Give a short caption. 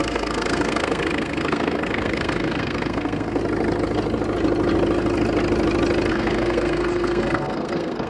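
Case 40-72 tractor's large four-cylinder valve-in-head engine running steadily under load while pulling an eight-bottom plow.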